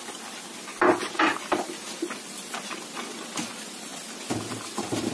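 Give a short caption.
A person chewing close to the microphone: a steady run of small clicks and crunches.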